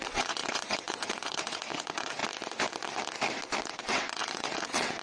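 A string of firecrackers going off on the ground, a rapid, dense run of sharp bangs and crackles.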